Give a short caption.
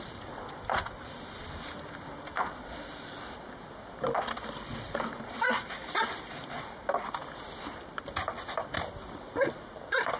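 Yorkshire terrier puppy's short yips, scattered irregularly, mixed with a push broom knocking on tiled steps.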